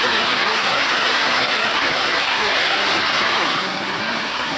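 Small waterfall pouring over rocks: a steady rush of water.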